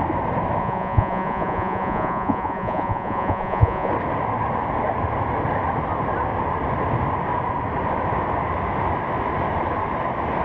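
Steady, loud rushing noise of water and machinery echoing through an indoor waterpark, with no break or change.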